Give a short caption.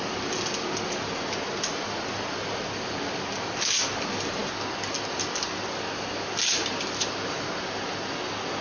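Plastic piping bag crinkling and rustling in short bursts as it is handled, twisted and clipped shut around mashed potato.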